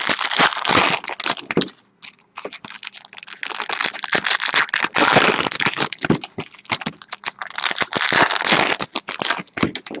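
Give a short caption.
Foil wrappers of trading-card packs crinkling and tearing as they are opened by hand, in crackly bursts with short pauses between.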